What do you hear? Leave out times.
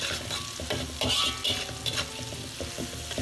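Garlic, shallots and small dried fish sizzling in hot oil in a metal wok, while a metal spatula stirs, scrapes and knocks against the wok at irregular intervals.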